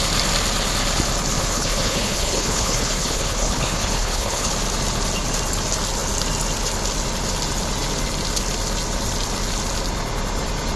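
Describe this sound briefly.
Isuzu water tanker truck's diesel engine idling steadily.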